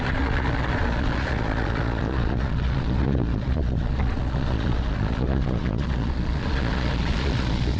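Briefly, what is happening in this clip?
Steady wind rumble on the microphone of a mountain bike riding fast over gravel and dirt, with tyre noise and frequent knocks and rattles from the bike on the rough ground.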